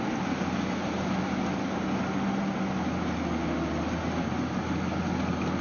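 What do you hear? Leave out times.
Diesel engine and threshing gear of a 105X rice combine harvester running steadily as it crawls through a muddy paddy, a continuous low drone that swells and eases a few times.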